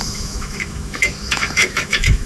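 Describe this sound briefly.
Recoil starter pulled several times, each pull cranking the 8 HP engine of a 1965 Rover Ranger ride-on mower over briefly without it firing. The plug is out, held against the engine body to check for spark, and there is none.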